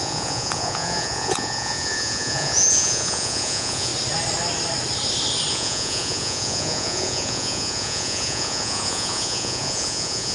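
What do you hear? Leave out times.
Steady, high-pitched insect chorus of crickets or cicadas, droning without a break.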